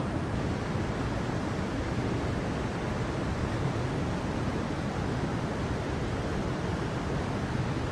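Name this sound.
water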